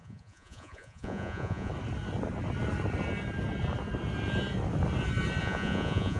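Kawasaki stand-up jet ski's two-stroke engine running at speed, coming in abruptly about a second in and then holding steady. Before it, only wind and water.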